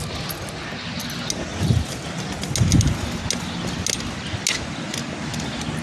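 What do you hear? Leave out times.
Light metallic jingles and clinks from the tags and leash clip on a small dog's collar as it trots on a leash.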